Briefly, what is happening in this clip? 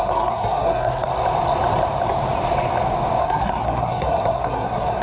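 Steady rush of wind and road noise on a bicycle-mounted action camera riding at speed.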